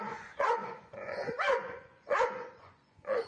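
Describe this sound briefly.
A dog barking angrily in fast runs of several barks, with brief pauses between the runs.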